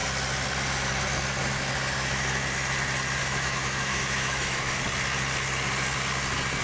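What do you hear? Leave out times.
Fishing boat's inboard diesel engine running steadily under way, a constant low drone, with the rush of water along the hull.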